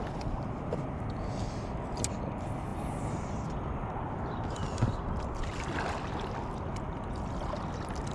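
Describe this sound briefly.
Water sounds around a small inflatable kayak (packraft) drifting on the water.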